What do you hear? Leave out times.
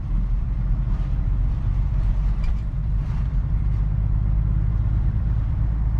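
Engine and running noise of a Mitsubishi Fuso KC-MP747 city bus as it drives along, heard from inside the passenger cabin.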